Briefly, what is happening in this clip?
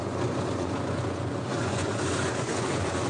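Fishing boat's engine running with a steady low hum, under a wash of wind and water noise.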